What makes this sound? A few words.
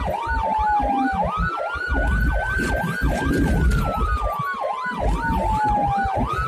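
siren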